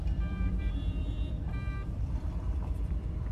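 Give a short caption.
Multi-chime air horn of an approaching diesel freight locomotive.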